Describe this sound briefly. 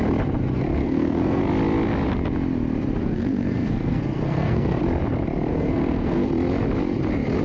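Yamaha dirt bike engine heard from on board while it is ridden hard, its note rising and falling continuously with throttle and gear changes.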